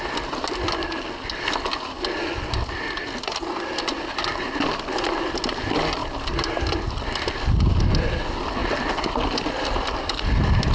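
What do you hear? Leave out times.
Mountain bike rolling down a dirt singletrack: tyres crunching on the trail, with the chain and frame rattling and clicking over bumps.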